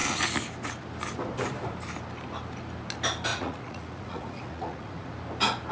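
Ramen noodles slurped in a short hissing draw, then a few light clicks and clinks of chopsticks and a ceramic spoon against a porcelain ramen bowl.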